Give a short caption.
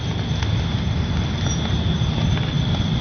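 Night insects chirring in one unbroken high tone, over a low rumble.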